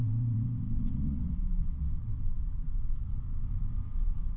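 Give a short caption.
Truck engine running while driving.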